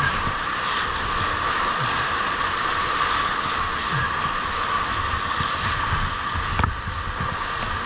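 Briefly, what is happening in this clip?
Whitewater of a breaking river wave rushing steadily around a surfing kayak, with irregular low thuds and wind buffeting the microphone.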